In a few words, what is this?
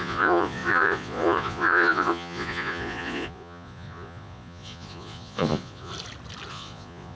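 frog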